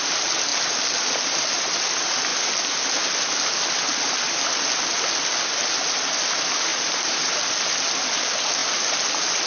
Lugar Diseminados, Alicante, Espagne - Bolulla - Espagne - Font dels Xoros
Bolulla - Espagne
Font dels Xoros
Cascade de Xoros
ZOOM F3 + AKG C 451B
12 July 2022, 17:00